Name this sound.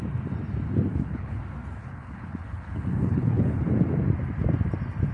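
birds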